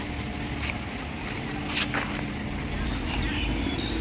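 Outdoor park ambience: distant voices of people over a low rumble that grows near the end, with two brief clicks about one and two seconds in.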